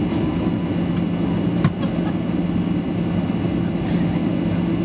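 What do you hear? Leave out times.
Cabin noise inside a Boeing 737-800 taxiing: its CFM56 engines at low thrust give a steady hum with a constant low tone and a faint high whine.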